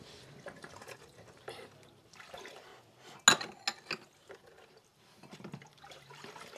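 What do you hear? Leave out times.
Dishes being washed by hand: light splashing and dripping of water with scattered clinks and knocks of dishes.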